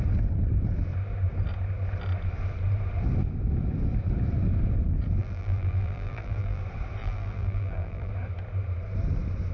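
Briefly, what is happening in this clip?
Wind buffeting the microphone.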